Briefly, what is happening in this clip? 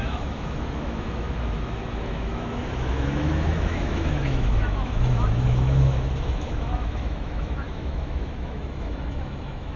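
People talking all around while two vans drive past close by.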